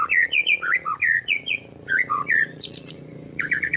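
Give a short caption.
White-rumped shama (murai batu) singing in loud bursts of varied whistled phrases and fast rattling trills (ketrekan), with short pauses between bursts.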